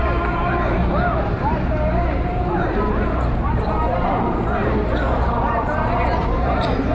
Zhongshan S. Rd., Taipei City - Cries of protest
Cries of protest, Binaural recordings, Sony PCM D50 + Soundman OKM II